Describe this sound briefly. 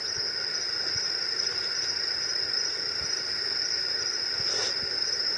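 Steady high-pitched chorus of insects at dusk, unbroken throughout.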